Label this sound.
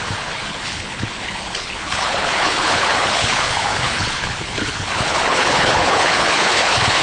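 water splashing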